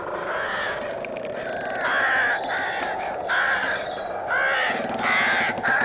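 Crows cawing, about half a dozen harsh calls in quick succession that grow louder in the second half, over a steady background hiss.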